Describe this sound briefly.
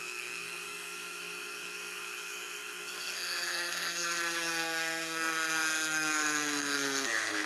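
Dremel rotary tool with a 2.4 mm router bit, run at slow speed, cutting into a soft white metal casting.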